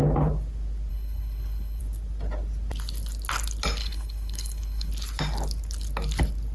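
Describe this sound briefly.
Wooden spoon scooping basil pesto out of a glass jar and onto spaghetti in a ceramic bowl.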